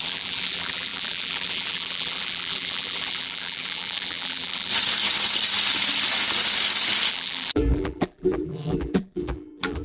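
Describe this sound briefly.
Sliced red onions sizzling in oil in a nonstick frying pan while being stirred with a wooden spoon. The sizzle is steady and grows gradually louder, with a faint steady low hum underneath.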